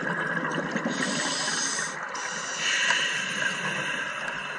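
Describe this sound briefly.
Scuba diver breathing through a regulator underwater.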